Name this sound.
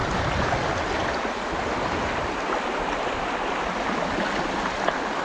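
river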